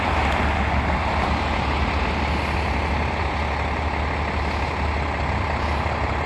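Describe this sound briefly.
Fire engine's diesel running steadily.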